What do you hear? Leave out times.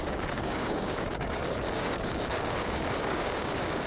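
Strong wind blowing hard across the microphone: a loud, steady rushing rumble with no letup.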